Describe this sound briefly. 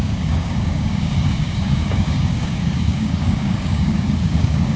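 Soda Springs' captive, carbon-dioxide-driven geyser in full eruption: its water jet rushing out of the vent with a steady, unbroken roar that is heavy in low rumble.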